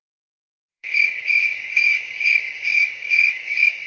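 Cricket chirping at night: a high, even trill in steady pulses about twice a second, starting about a second in after a silence.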